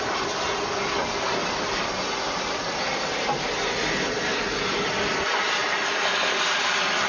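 Bulleid West Country class steam locomotive 34027 'Taw Valley' letting off steam: a loud, steady hiss with a faint steady hum underneath.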